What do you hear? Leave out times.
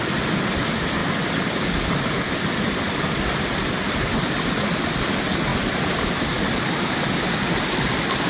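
Small spring-fed forest brook running and splashing steadily over stones and roots, as a continuous rush of water.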